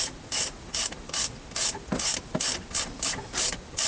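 Hand ratchet with a 3/8 socket being swung back and forth to loosen the drain plug on a GM 14-bolt rear axle: a rapid burst of pawl clicks on each return stroke, nearly three strokes a second, with a few sharper clicks in the middle.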